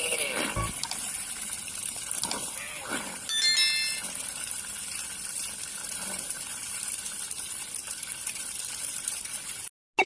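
Homemade submersible water pump, a 555 DC motor driving it from a PVC end cap, running and throwing out a jet of water, heard as a steady splashing hiss. A bright bell-like ding rings out about three and a half seconds in, and the sound stops abruptly at the end.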